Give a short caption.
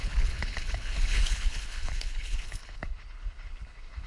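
Downhill mountain bike descending a dirt forest trail at speed: wind rumble on the camera microphone, tyre noise and frequent knocks and rattles of the bike over the rough ground.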